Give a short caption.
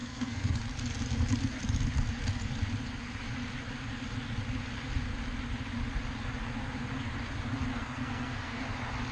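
Miniature ride-on backyard train running along its track: a steady low rumble of wheels on rail under a steady hum from the locomotive's drive.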